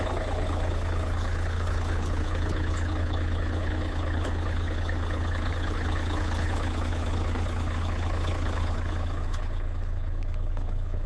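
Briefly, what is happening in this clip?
Mercedes-Benz Actros 1843's V6 diesel engine idling steadily, warming up after its first start, with a deep, even hum.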